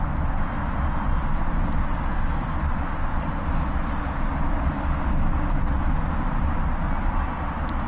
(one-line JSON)
{"title": "Lagan Footpath - soundwalk near the Lagan", "date": "2010-02-18 17:33:00", "description": "Soundwalk near the lagan path.\nUse headphones for better reproduction.", "latitude": "54.59", "longitude": "-5.92", "altitude": "4", "timezone": "Europe/Berlin"}